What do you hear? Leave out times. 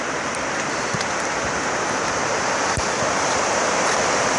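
Swat River rushing over a rocky bed: a steady rush of water.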